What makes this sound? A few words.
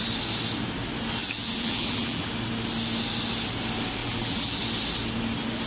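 train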